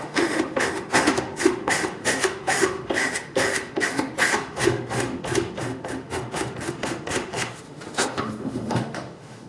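A steel card scraper being pushed in quick, short strokes, about three a second, across the inside curve of a sapele workpiece to clean up the rasped surface. The strokes thin out and stop shortly before the end.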